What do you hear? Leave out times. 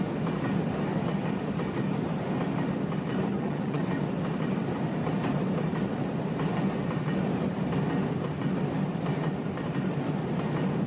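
Broad-gauge diesel-hauled oil tanker freight train passing close by.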